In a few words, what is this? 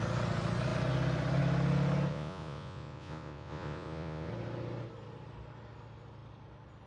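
truck engine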